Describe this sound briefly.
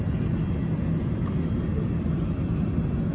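Steady low rumble of an Airbus A380 cabin in cruise, from engine and airflow noise.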